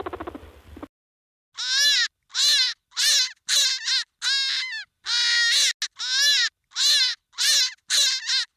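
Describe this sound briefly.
Rabbit vocalizations in two parts. First come three bouts of low pitched calls over a steady low rumble.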